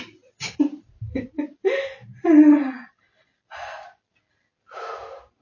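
A woman gasping and letting out short groans as she collapses out of a backbend onto the floor, with a muffled bump as she lands, then a few slow, heavy breaths from the exertion.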